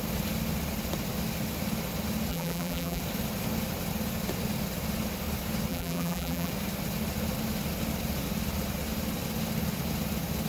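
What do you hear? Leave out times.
A vehicle engine idling steadily.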